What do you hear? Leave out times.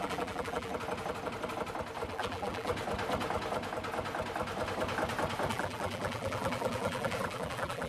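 Lanz Bulldog's single-cylinder two-stroke hot-bulb engine idling with a fast, even beat of firing strokes.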